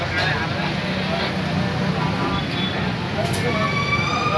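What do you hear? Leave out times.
Overlapping voices of several people talking at once over a steady low hum.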